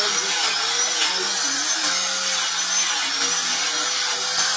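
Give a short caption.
Light hammer taps, a string of quick strikes, peening the pins of a wooden knife handle.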